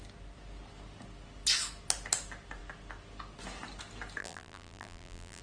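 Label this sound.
keyboard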